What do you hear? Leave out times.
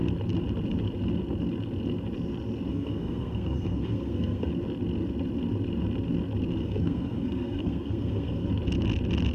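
Steady road rumble and wind noise picked up by a bicycle-mounted camera riding up a rough tarmac lane, with a faint steady high hum and a few light ticks.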